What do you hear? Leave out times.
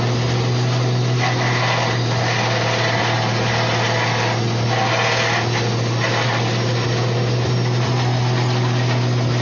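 Small engine driving a grass chopper machine, running steadily at speed.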